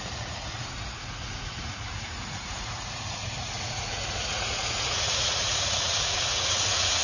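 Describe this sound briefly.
Chicken of the woods mushroom pieces frying in steak juices in a pan on a log stove, sizzling steadily.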